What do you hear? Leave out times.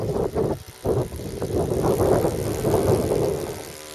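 Autogyro engine and propeller droning as it flies overhead, rough and uneven in level.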